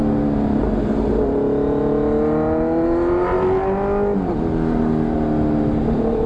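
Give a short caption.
Kawasaki motorcycle engine running very loud through its exhaust with the dB killer removed, heard from the rider's seat. Its pitch climbs steadily while accelerating and drops sharply each time the throttle is rolled off, several times over.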